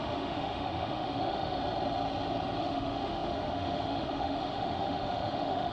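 Handheld gas torch burning steadily with an even roar as its flame heats the flywheel hub, to free a flywheel stuck tight on the crankshaft of a BRP E-TEC 800 engine.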